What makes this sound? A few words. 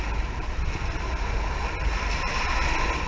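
waves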